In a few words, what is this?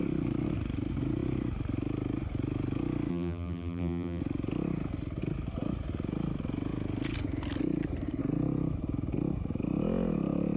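dirt bike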